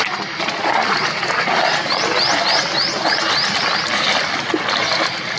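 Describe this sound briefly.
Animal calls.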